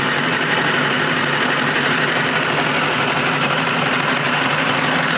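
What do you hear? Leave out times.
Homemade generator rig running steadily: a three-phase LG washing machine motor, fed by a variable-frequency drive, turning six small generators, with a steady high whine over the running noise.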